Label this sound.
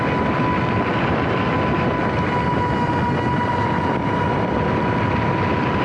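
RC plane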